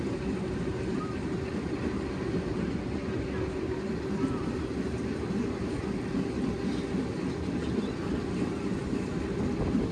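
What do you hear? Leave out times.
Heritage tram running along the track: a continuous low rumble of wheels on rail.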